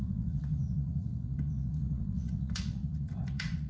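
Sharp clicks and snaps from a thin pry blade working between the back cover and frame of a Samsung Galaxy M30s, the loudest two coming about two and three quarter and three and a half seconds in. A steady low hum runs underneath.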